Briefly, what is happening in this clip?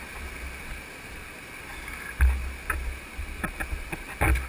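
Muffled steady rushing of river water with scattered knocks and bumps of gear being handled.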